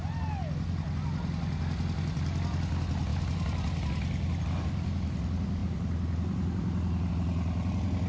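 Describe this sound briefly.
Parade vehicles driving slowly past at close range, led by a classic air-cooled VW Beetle.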